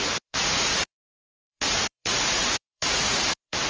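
Six bursts of white-noise static, short and long, each starting and cutting off abruptly with dead silence between them.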